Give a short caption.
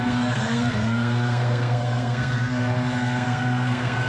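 Several gas-powered backpack leaf blowers running together, a steady engine drone made of several pitches that rise and fall as the operators work their throttles.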